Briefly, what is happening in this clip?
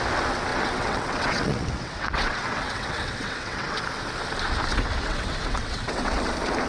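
Wind rushing over a helmet camera's microphone as a mountain bike rolls down a dirt trail, with tyre crunch and scattered knocks and rattles from the bike over bumps.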